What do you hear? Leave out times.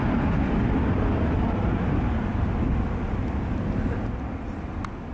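Bombardier Global 7500 business jet's twin turbofans rumbling as it climbs away after take-off, the low roar fading steadily.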